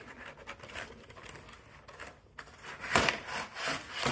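Cardboard toy box and its insert rubbing and scraping as the box is handled and pulled open, with a louder scrape about two and a half seconds in and two more near the end.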